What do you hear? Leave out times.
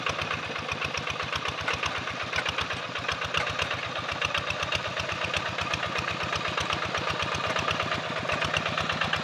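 Hand tractor's Kubota RD85 single-cylinder diesel engine running steadily with a fast, even chugging, working under load in a wet rice paddy.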